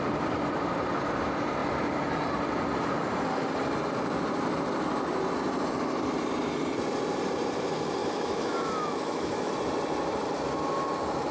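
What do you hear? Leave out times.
Steady, even rumbling noise of a large exhibition hall with radio-controlled model trucks running.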